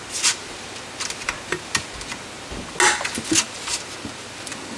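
A hobby knife cutting laser-cut parts free of their sheet by the small tabs: light scrapes and scattered clicks of the blade on the sheet and board, with one sharp click about three seconds in.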